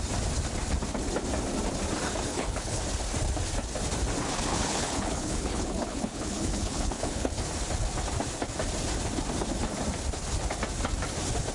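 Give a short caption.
BR Standard Class 7 'Britannia' Pacific steam train running, heard from the coach behind the locomotive.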